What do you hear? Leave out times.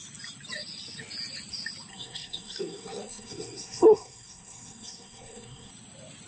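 Steady high-pitched insect drone, like crickets, with a faint low buzz beneath.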